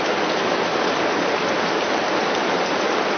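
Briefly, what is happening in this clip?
Heavy rain falling steadily: a dense, even hiss of rain with scattered sharp drop ticks.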